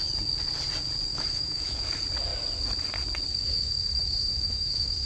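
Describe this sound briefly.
Steady, shrill chorus of insects such as crickets or cicadas, one unbroken high tone, over a low outdoor rumble, with a few faint rustles now and then.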